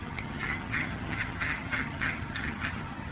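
Small plastic and metal clicks and scrapes as a tilt adapter is fitted and screwed onto a tripod head by hand, with a few low knocks near the start.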